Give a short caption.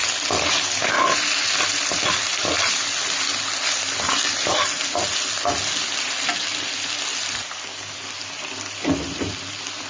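Onions and spices sizzling in hot oil in a frying pan, with a metal spoon scraping and clinking against the pan as it stirs.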